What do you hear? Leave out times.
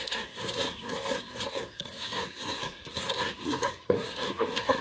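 A dog panting, a run of quick, uneven breaths.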